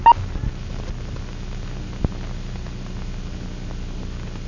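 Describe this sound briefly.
Steady low hum and hiss of an old optical film soundtrack.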